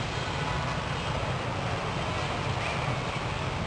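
Steady outdoor background noise with a constant low rumble and an even hiss, with no distinct events.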